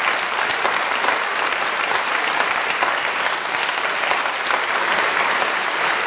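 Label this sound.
applause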